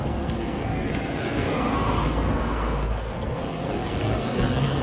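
2021 Husqvarna EE5 electric kids' dirt bike being ridden in its third power mode: the electric motor runs under throttle, mixed with tyre noise on concrete and a steady low rumble.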